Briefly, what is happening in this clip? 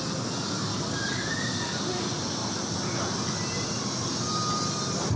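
Steady outdoor background noise with a few faint, brief high sounds.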